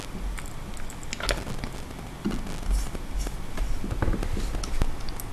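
Scattered light clicks and small handling knocks, irregular, over a steady low hum.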